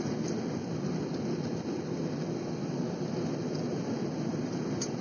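Steady deep roar inside a jet airliner's cabin in flight: engine and airflow noise, with a faint click about five seconds in.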